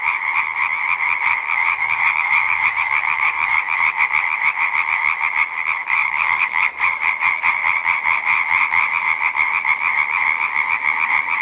Meline, frogs
april peak frogs
Primorsko-Goranska županija, Hrvatska